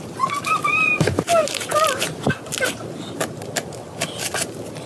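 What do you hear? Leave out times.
Thick clay-mixed slime being squished and folded by hand, giving soft clicks and small pops.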